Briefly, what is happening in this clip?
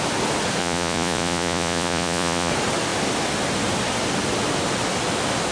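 Steady rushing hiss of water from a small waterfall and stream.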